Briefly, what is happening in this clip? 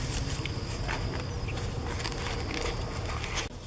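Outdoor ambience under trees: a steady low rumble with scattered light clicks and rustles from handling the stick skewer and leaves.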